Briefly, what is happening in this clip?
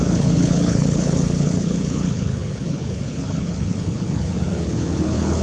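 A steady low engine-like hum with several droning tones, over a constant hiss.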